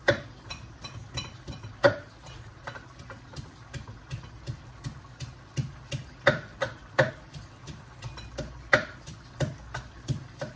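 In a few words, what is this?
food preparation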